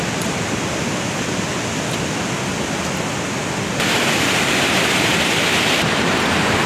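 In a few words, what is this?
ocean waves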